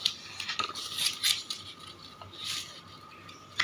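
A sheet of paper rustling and crinkling in short bursts as hands fold it and press the creases flat.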